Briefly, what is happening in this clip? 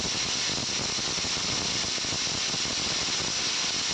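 Stovetop pressure cooker whistling: steam jetting out under its weight valve in a loud, steady hiss, the sign that the cooker has come up to pressure.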